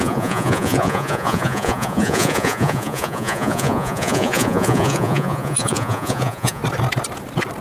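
Irregular metallic clicks and knocks of hand tools and parts being handled on an MGB engine's cylinder head while the valve gear is stripped for the head's removal.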